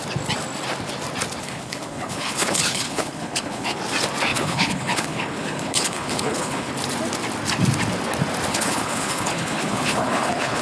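Quick, irregular footfalls and rustling on grass and dry leaves as a person and a dog run about, with scattered sharp clicks.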